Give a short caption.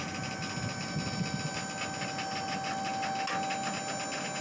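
Dump trailer's electric-hydraulic pump running steadily as the bed tips up and the load of leaves slides out: a steady whine with fast, even ticking.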